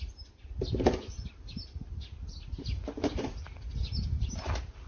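Outdoor yard ambience: small birds chirping now and then in the background over a low wind rumble on the microphone, with three brief scuffs about one, three and four and a half seconds in.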